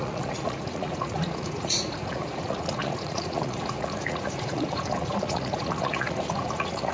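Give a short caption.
Chicken curry in green chilli and coriander gravy simmering in a kadai: steady bubbling with small pops.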